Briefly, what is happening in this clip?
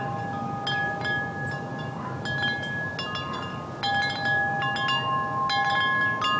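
Large wind chime with long metal tubes, struck at irregular moments by its wooden centre striker.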